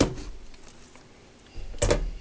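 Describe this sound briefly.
A cardboard retail box being opened and its plastic product tray pulled out and handled: a string of irregular clicks, knocks and scrapes.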